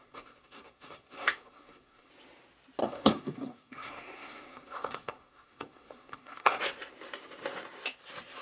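Packing tape being peeled off a small cardboard box, with a rasping pull of about a second near the middle, then the cardboard flaps rustling as they are opened. Scattered clicks and knocks of the box being handled, one sharp one about two-thirds of the way through.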